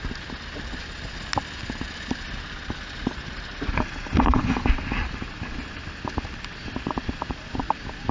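Footsteps coming down aircraft boarding stairs and walking on the apron, with knocks from handling the camera, over a steady background hum. There is one loud knock about halfway through, and the sound cuts off shortly before the end.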